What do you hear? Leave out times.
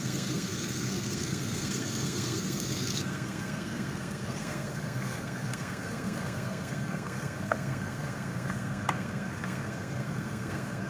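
Prawns sizzling in hot oil in a frying pan over a steady low hum.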